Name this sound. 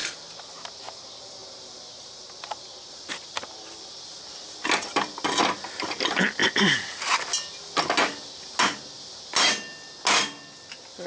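U-joint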